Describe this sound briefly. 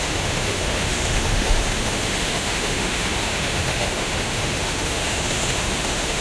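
Small river flowing steadily past, a soft, even rush of water.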